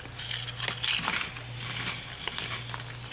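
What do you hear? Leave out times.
Crunching and chewing of a ridged (ripple) potato chip, mixed with the crinkle of the foil chip bag being handled.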